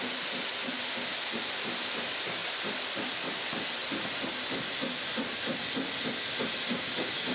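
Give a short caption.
Steam locomotive hissing steadily with escaping steam.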